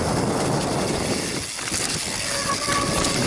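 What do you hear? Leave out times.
Mountain bike running fast down a dirt trail: a steady rush of wind over the camera microphone and tyre noise on dirt and leaves, broken by frequent knocks and rattles as the bike hits bumps.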